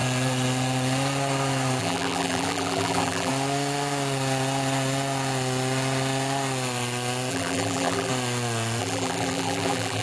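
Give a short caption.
Stihl chainsaw on a Logosol chainsaw mill ripping a maple log lengthwise.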